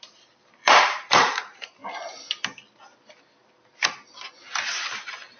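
Plastic clips of a Lenovo IdeaPad 3 laptop's bottom cover snapping loose as it is pried up with a guitar pick: two sharp pops about half a second apart, about half a second in, then lighter clicks, and a short rustling scrape near the end as the laptop is handled.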